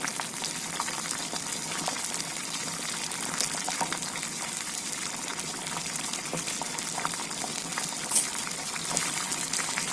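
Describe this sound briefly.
Steady crackling hiss, like food sizzling, with scattered faint pops.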